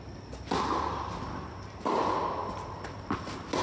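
Tennis racket strings striking the ball three times in a rally: a serve about two-thirds of a second in, the return just after two seconds, and a forehand near the end, the loudest, with a lighter ball bounce just before it. Each hit is a sharp pop that echoes in the large indoor hall.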